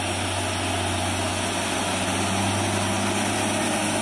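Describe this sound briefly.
Diesel engine of a log-laden Mitsubishi Fuso truck running with a steady low hum as the truck slowly approaches, growing steadily louder throughout.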